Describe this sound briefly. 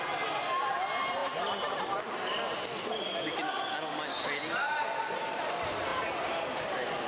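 Echoing gymnasium sounds of badminton play: sneakers squeaking in many short chirps on the hardwood floor, with racket-on-shuttlecock hits and background voices around the hall.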